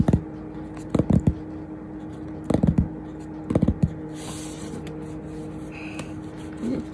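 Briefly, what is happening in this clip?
Fingertips and nails tapping on the lid of a cardboard box, in four short bursts of quick taps. A faint steady hum sits underneath.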